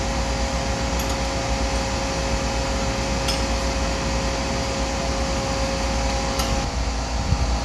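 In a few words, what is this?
hand tools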